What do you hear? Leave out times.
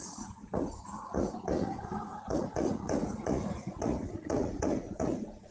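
Marker pen writing on a whiteboard.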